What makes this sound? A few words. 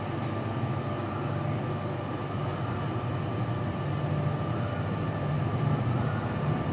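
machine rumble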